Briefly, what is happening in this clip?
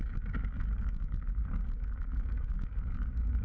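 Steady wind noise over the microphone and the rattle of a mountain bike riding over a dirt trail, picked up by a camera mounted on the handlebars.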